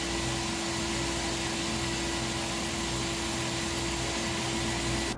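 Electric core drill on its stand running steadily with a whine, its diamond core bit boring into a concrete wall. About five seconds in, the sound drops abruptly to a much quieter, duller hum.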